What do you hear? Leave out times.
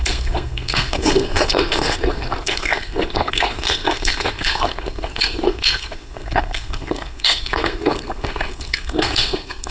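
A person chewing food close to a clip-on microphone: a continuous run of small crunching and mouth clicks.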